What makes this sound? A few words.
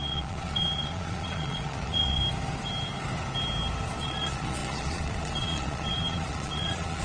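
truck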